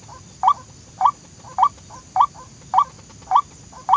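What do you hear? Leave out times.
White-breasted waterhen call.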